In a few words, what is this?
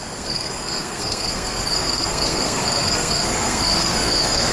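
cricket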